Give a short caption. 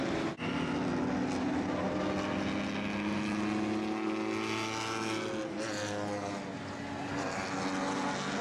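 Several race car engines at racing speed on a circuit, their pitch rising and falling as they accelerate and pass.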